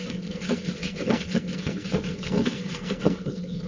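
Metal spoon stirring a moist paste of pounded shallot, garlic and dried shrimp with chili powder in a ceramic bowl: soft, irregular scrapes and light clicks against the bowl. A faint steady hum lies underneath.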